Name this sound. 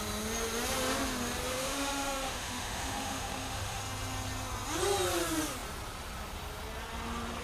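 drone motors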